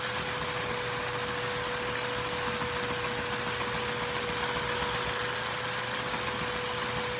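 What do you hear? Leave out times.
Shared-crank-valve inline-four Lego vacuum engine running on suction from a vacuum cleaner: the cleaner's steady whine under a dense plastic clatter from the pistons, valves and gears.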